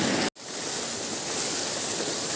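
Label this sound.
river rapids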